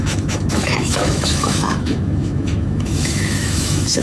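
Paper blending stump (tortillon) rubbing graphite shading into a paper tile: quick short scratchy strokes for about the first second, then a few lighter scattered rubs.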